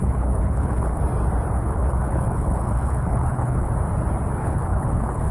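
Steady low rumble, like wind on the microphone, with no distinct events.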